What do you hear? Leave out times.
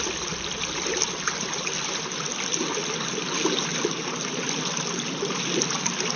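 Shallow rocky creek running steadily, its water trickling and babbling over stones.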